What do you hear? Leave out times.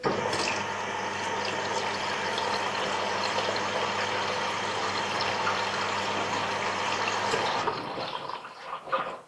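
Washing machine taking in water: a steady rush of water with a low hum.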